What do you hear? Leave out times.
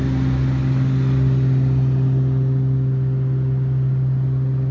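The twin Pratt & Whitney PT6A turboprops of a Beechcraft King Air 200 heard from inside the cockpit: a steady, loud low propeller drone with fainter higher hums above it that swell and fade.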